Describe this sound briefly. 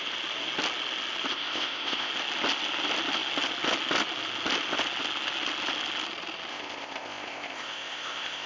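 Emax Interceptor RC car's motor, gears and tyres running over a tiled floor, heard close up through its onboard camera's microphone: a steady noise with scattered clicks.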